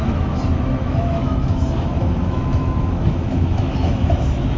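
Steady low rumble of a moving car heard inside its cabin, with tyre hiss from the wet road.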